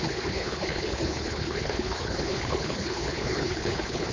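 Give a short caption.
Steady splashing and trickling of water running into a koi pond.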